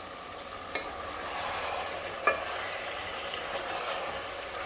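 Chicken curry sizzling in a pot while a spoon stirs the pieces through the thick gravy. The spoon clinks against the pot about a second in, and again more loudly about two and a half seconds in.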